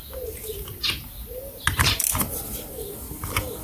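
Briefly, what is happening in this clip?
Scattered sharp clicks and knocks, some in quick runs, from a ratchet and metal parts as the bolts of the pressure washer's pump head are tightened.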